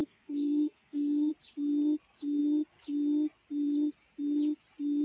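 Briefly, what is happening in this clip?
Recorded quail call played through a loudspeaker as a lure at a trap.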